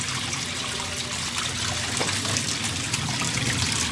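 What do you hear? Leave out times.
Water splashing and trickling in a shallow tank of live tilapia as a plastic scoop basket is swept through it to catch a fish.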